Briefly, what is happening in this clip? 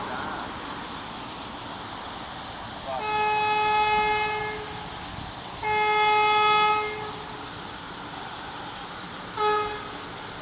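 Horn of an approaching Stadler GTW diesel light-rail train sounding a series of steady blasts. The last group goes long, long, short, long, the standard grade-crossing signal.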